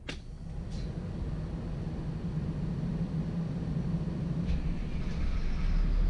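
Diesel pusher engine of a late-1990s Beaver motorhome being started and settling into a low idle. There is a click less than half a second in, then a low rumble that builds and grows clearly louder about four and a half seconds in.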